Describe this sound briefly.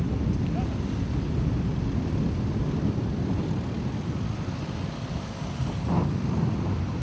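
Loud, steady low rumble of wind buffeting the camera microphone over passing road traffic.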